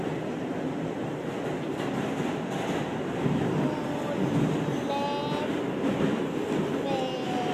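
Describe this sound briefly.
Subway train running, heard from inside the car: a steady rumble and rail noise throughout.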